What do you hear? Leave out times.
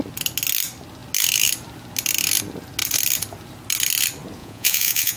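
The rotating dive bezel of a Michael Kors Everest MK9055 chronograph being turned by hand in short pushes. Each push gives a quick run of ratcheting clicks, about seven runs in all.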